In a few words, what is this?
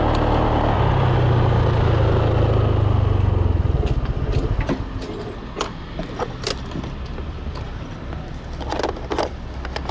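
motorbike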